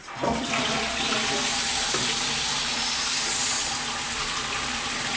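Toilet flushing: a rush of water that starts suddenly and runs on at a steady level.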